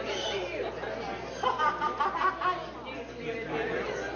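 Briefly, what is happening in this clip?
Overlapping chatter of a congregation exchanging greetings, many voices talking at once in a large hall.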